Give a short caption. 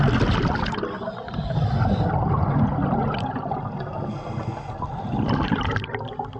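Scuba diver's regulator breathing underwater.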